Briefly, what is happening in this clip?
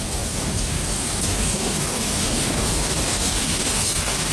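Steady monsoon rain falling, an even hiss throughout.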